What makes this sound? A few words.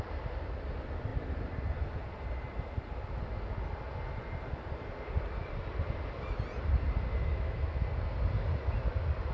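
jet engine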